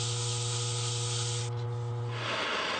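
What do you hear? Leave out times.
Jet mini wood lathe motor humming steadily while a hand rubs the spinning monkey puzzle wood vase with a hiss.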